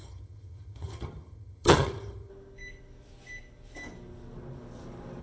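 Countertop microwave oven: its door is shut with a loud bang about one and a half seconds in, three keypad beeps follow, and then the oven starts running with a steady low hum.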